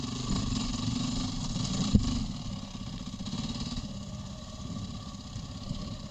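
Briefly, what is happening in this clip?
KTM 400 EXC enduro motorcycle's single-cylinder four-stroke engine running at low speed on a dirt trail, heard from a helmet camera. The throttle is opened in louder bursts a few times, with scattered knocks from the bike over rough ground.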